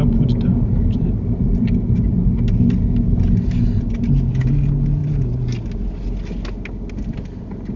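Car engine and road noise heard from inside the cabin as a car drives along. The engine note changes to a lower pitch about four seconds in, and the sound grows quieter over the last couple of seconds as the car eases off.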